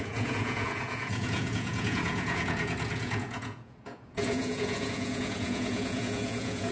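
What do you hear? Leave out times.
Wood lathe spinning a forked crotch-wood blank while a gouge cuts into it: a loud, steady rough cutting noise.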